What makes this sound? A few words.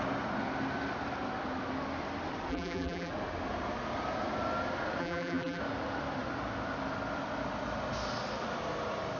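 siren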